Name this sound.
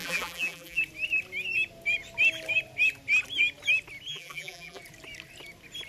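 duckling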